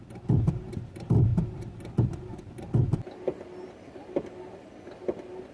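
Clutch pedal of a Mitsubishi Mirage pumped by hand four times, each stroke a dull knock a little under a second apart, then three fainter clicks. The clutch's slave cylinder has failed, so the clutch no longer engages.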